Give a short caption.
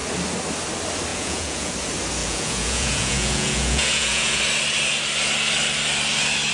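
Self-service car wash high-pressure rinse.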